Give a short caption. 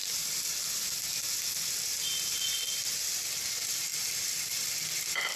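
Chopped onions sizzling as they hit hot oil in an enamel pot: a steady frying hiss with fine crackles.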